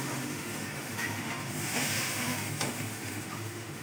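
Chicken curry, with milk just poured in, simmering in a metal pot while a metal spoon stirs it, with a few light scrapes and clinks of the spoon on the pot.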